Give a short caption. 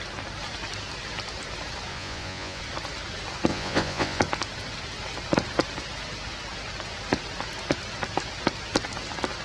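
Steady rain falling on forest leaves.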